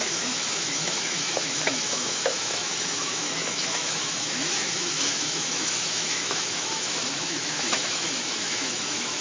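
A steady hiss throughout, with a few light clicks and taps from a cardboard box being handled.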